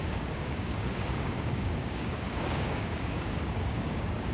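Steady rushing of moving water, with wind buffeting the microphone.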